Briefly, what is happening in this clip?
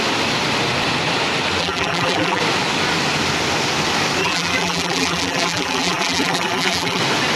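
Spring water rushing down a small rocky cascade: a steady, unbroken splashing rush.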